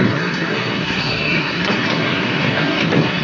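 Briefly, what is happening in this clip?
Gas station sounds while a van is being fuelled.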